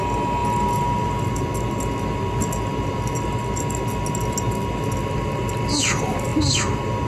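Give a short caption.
Steady hum of a basement water heater running, which the owner calls pretty loud.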